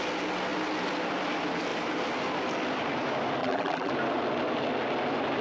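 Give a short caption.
Several race car engines running together on the track, loud and steady throughout with slowly drifting pitch.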